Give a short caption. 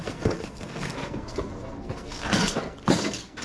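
Shrink-wrapped cases of plastic drink bottles being lifted and set down on a metal delivery cart.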